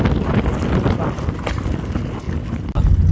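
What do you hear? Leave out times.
Car driving on a gravel road, heard from inside the cabin: a steady low rumble of engine and tyres with constant crackling of gravel under the wheels.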